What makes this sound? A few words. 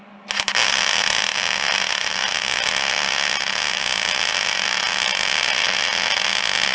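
welder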